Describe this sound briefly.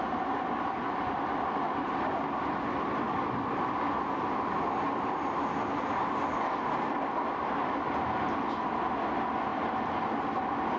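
Running sound inside a JR East E217 series motor car (MoHa E216-2044) moving at speed: a steady, loud rumble of wheels and running gear on the rails.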